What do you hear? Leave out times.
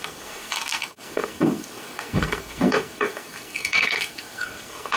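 Rummaging through a fabric Christmas stocking: small items click and knock together with light rustling, in scattered, irregular bursts.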